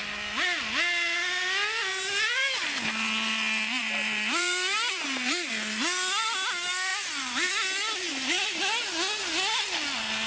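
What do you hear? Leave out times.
Traxxas T-Maxx 2.5 RC truck's small nitro two-stroke glow engine revving up and down over and over in quick sweeps.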